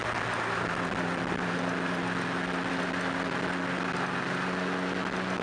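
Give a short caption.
Loud, steady wind rush and road noise from riding alongside cars at freeway speed, with a steady engine and exhaust drone underneath that shifts in pitch now and then.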